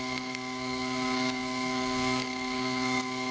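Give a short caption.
Cessna 152's four-cylinder Lycoming O-235 engine and propeller running steadily at low power on the ground, a drone heard from inside the cockpit.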